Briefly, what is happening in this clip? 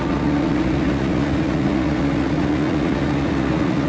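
Funicular drive machinery running: the DC drive motors and gearboxes turn the large drive pulley that carries the steel haul rope.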